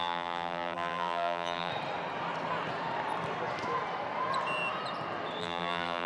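Echoing din of a crowded indoor volleyball hall: many overlapping voices of players and spectators, with the thump of a volleyball being struck and short high squeaks of sneakers on the court.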